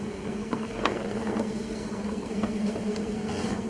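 A low steady hum with a few faint clicks scattered through it.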